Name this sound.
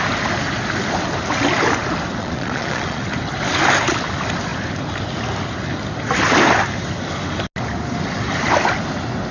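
waves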